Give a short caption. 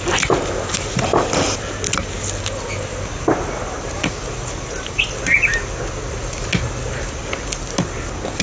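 Knife chopping green chillies on a wooden chopping block.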